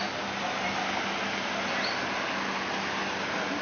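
Steady outdoor ambient noise with a faint steady hum underneath and a few faint, short, high rising chirps about two seconds apart.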